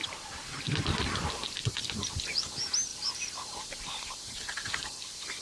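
Irregular clicks and crunches of cheetahs tearing and chewing at a gazelle carcass, with a louder bump about half a second in. A small bird chirps a few short notes near the middle.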